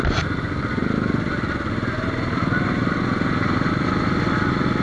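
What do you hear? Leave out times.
ATV engine running as the quad rides along a muddy trail, its pitch rising and falling with the throttle.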